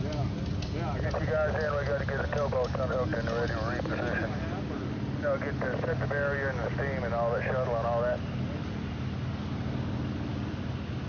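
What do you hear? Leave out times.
Republic Seabee amphibian's single pusher piston engine idling on the water with a steady low drone.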